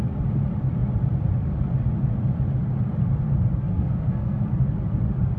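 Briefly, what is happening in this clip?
Inside the cabin of a Lada Vesta with an AMT robotized gearbox at highway speed: steady low engine and road rumble from its four-cylinder petrol engine.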